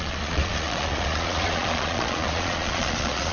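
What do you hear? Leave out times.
Cars driving slowly one after another through a flooded ford, engines running low as their wheels push through the water, over the steady rush of water flowing across the road.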